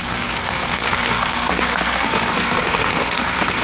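Large audience applauding: a dense crackle of many hands clapping that builds over the first second and then holds steady.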